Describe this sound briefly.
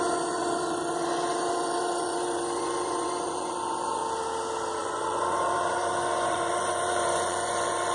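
Electric RC model Chinook helicopter in flight.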